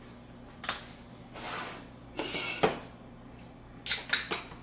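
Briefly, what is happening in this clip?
Scattered knocks and clicks of kitchen handling on a countertop over a steady low hum, ending in a quick run of sharp clicks as a beer can's pull tab is worked open.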